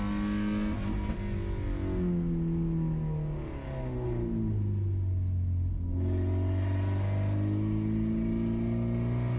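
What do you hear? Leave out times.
Race car engine heard from inside the cockpit, pulling up through the revs.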